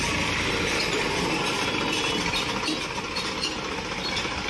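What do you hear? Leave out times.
Massey Ferguson tractor's diesel engine running steadily as the tractor is driven up close during a brake test and pulls up.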